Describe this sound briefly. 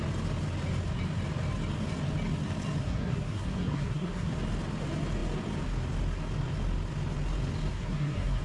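Steady low mechanical hum and rumble of running machinery, unchanging throughout, with faint voices behind it.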